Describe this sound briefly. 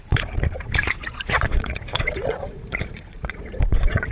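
Water splashing and gurgling around a GoPro camera's housing as a snorkeler swims and the camera moves underwater and breaks the surface. It comes in irregular surges, with many sharp clicks and knocks.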